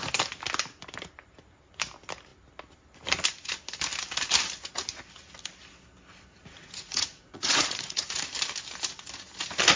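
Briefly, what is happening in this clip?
Plastic packaging of a ready-made rolled fried-tofu rice (yubu chobap) pack crinkling in the hands in irregular bursts as it is handled and torn open.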